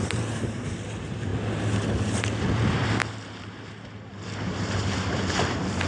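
Motorboat under way on a lake: a steady low engine hum under wind buffeting the microphone and water rushing past, with a few sharp clicks. The wind and water noise drops for about a second a little after the middle, then returns.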